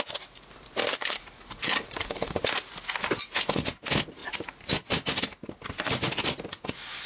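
Hand screwdriver driving short screws through a metal closer bracket into an aluminium storm door frame: irregular clicks and scrapes of the tip and screw, several a second.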